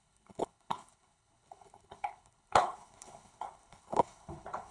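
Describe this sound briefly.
A plastic bottle of vegetable oil being handled and set back down on the cooker: a string of separate clicks and knocks.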